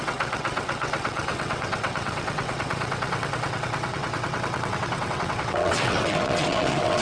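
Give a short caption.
Small tractor engine running with a steady, rapid chug.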